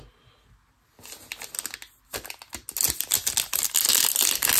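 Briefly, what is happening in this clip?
A Topps Chrome baseball card pack's wrapper crinkling and tearing as it is ripped open and the cards are pulled out. Scattered crackles come first.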